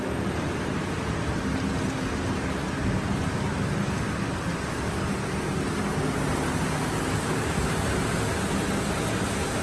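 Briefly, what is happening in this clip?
Floating washer tank of a plastic film washing line running: rotating paddles churn water thick with shredded plastic film in a steady splashing rush, with a low machine hum underneath.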